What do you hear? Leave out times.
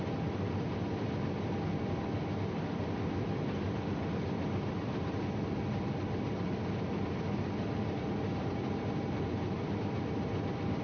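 John Deere S770i combine harvester's six-cylinder turbodiesel and threshing machinery running steadily, a loud even mechanical drone with a constant hum.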